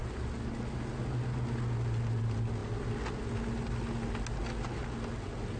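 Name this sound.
engine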